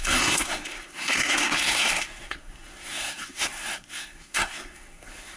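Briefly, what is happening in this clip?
Steel shovel scraping over a concrete floor and turning a sand-and-cement mix, stroke after stroke, with short pitched calls heard now and then between the strokes.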